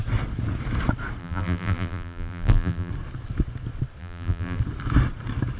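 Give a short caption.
Stream water running over a rocky riffle, with wind rumbling on the camera microphone. Irregular knocks and splashes come through as a golden rainbow trout is played to the bank and held in the shallows.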